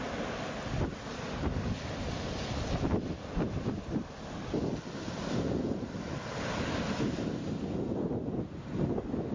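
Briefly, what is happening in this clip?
Wind buffeting the microphone over surf breaking and washing up the beach, a rough, uneven rush that rises and falls throughout.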